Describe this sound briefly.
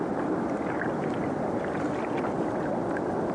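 Small waves lapping against a kayak's hull, a steady wash of water, with a few short sharp slaps scattered through.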